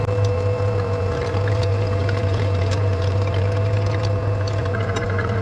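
Turbo oil scavenge pump running with a steady hum while oil and air gurgle through a loosened return line. The pump is sucking air past the oil rather than drawing the oil uphill.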